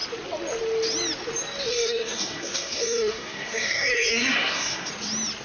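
Forest birds calling together. A run of about six low, even whistled notes repeats roughly every three-quarters of a second and stops a little past halfway, under many short, high, arched chirps from other birds.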